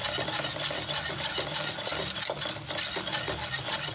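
Wire whisk beating butter and flour into a roux in a stainless-steel saucepan: rapid scraping and clicking of the metal wires against the pan, with a few sharper taps about two seconds in.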